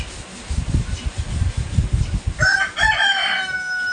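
A rooster crowing, one long call starting about two and a half seconds in, with low bumping noise before it.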